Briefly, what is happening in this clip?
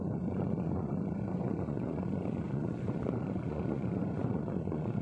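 Steady rush of wind and road noise from a moving vehicle, with an engine hum underneath.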